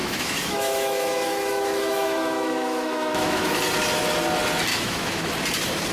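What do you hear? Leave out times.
Freight trains passing.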